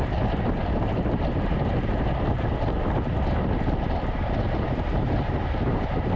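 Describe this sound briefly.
Steady wind rush on the microphone of a camera carried on a bicycle ridden at race speed.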